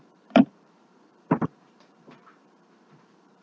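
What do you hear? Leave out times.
Kitchen clatter from someone working at the stove and counters: a series of short knocks and clanks.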